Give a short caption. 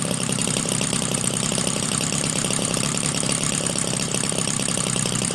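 26–30cc single-cylinder two-stroke gasoline model-airplane engine swinging a wooden propeller on a test stand.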